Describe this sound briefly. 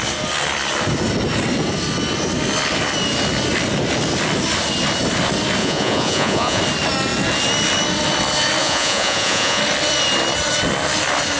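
Radio-controlled model helicopters flying, their engines and rotors making a steady high-pitched whine that bends up and down in pitch as they manoeuvre.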